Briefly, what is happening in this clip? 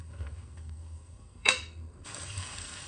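Cooking at a gas hob: pots and utensils knocking sharply now and then over a steady low hum.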